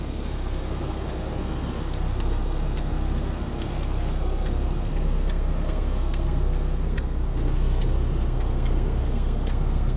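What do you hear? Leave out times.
Diesel engine of a 2015 Kenworth T680, heard from inside the cab, running steadily at low speed while the truck is maneuvered.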